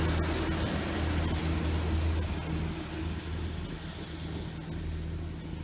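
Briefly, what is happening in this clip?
Class 153 diesel multiple unit departing, the steady low drone of its underfloor Cummins diesel engine fading as the unit draws away.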